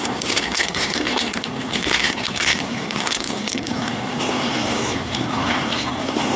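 Plastic tackle packet of fishing hooks crinkling and crackling in the hands: a dense run of sharp crackles over the first four seconds or so, then quieter handling.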